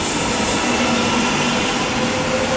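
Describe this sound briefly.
SNCB AM96 electric multiple unit running into the station past the platform: a heavy rumble as the carriages go by.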